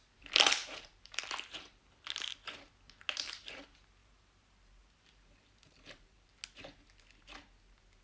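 Clear glitter slime being pressed and squeezed by hand in a bowl, squishing in a series of short bursts: the loudest about half a second in, several more over the next three seconds, then fainter ones in the second half.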